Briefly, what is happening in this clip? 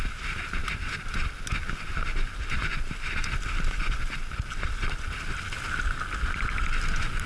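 Mountain bike riding fast down a rough dirt trail, heard through the rider's action-camera microphone: a steady wind rumble on the microphone with frequent clattering knocks and rattles from the bike over the uneven ground.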